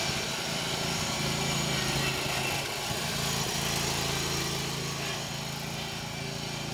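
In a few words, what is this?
lawn tractor engine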